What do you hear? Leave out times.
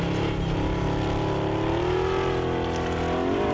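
Formula Offroad hillclimb buggy's engine revving hard under load, its pitch rising and falling as it claws up a loose sand slope.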